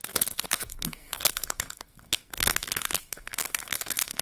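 Plastic wrapper of a baseball card pack being crinkled and torn open: a dense run of crackles with a short lull about two seconds in.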